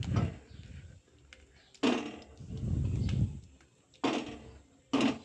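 A hot metal cooking pot of fish curry being handled in a cloth: several short knocks and scrapes, about four in all, with a longer low rumble around the middle.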